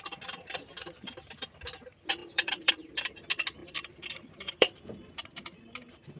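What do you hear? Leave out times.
Irregular clicks and light taps of metal parts being handled as a valve body and its bolts are fitted onto the round diaphragm housing of a truck air unit (DDU) during a repair-kit replacement.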